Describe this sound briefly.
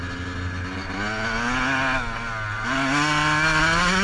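2007 Yamaha YZ125's 125cc two-stroke single-cylinder engine, heard from on the bike while it is ridden, its revs rising and falling repeatedly as the throttle is worked.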